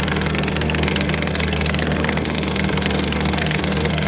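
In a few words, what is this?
demolition hammer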